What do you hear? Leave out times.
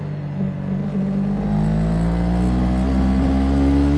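Honda CB500 motorcycle engine heard from on board while riding.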